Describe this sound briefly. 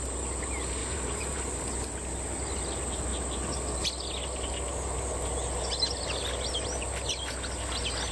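A steady high insect drone.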